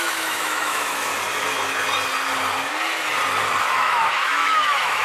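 Power woodworking machine running as a long timber plank is fed through it, a steady machine noise with a humming motor pitch that sags and recovers under the load of the cut.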